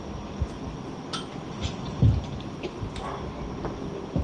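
A few separate light clicks and a soft knock about two seconds in, small handling sounds in a quiet room.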